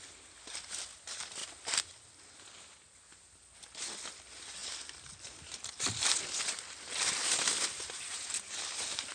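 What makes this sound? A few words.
rustling leaves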